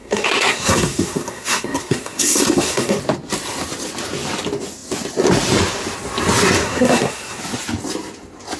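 Cardboard boxes being opened and handled: flaps scraping and rustling, with irregular knocks as the boxes are moved.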